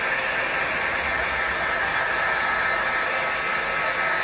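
Embossing heat gun blowing steadily, a fan hiss with a steady whine over it, heating vinyl wrap so it softens enough to stretch around a trim piece.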